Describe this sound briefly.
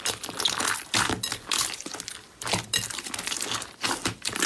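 Hands kneading and pressing slime, with dense, loud squelching and crackling pops as the slime is squeezed.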